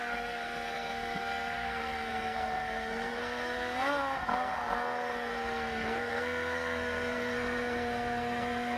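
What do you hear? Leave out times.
Yamaha snowmobile engine running at a steady, fairly high pitch as it rides through deep snow, with slight rises and dips in pitch a few times.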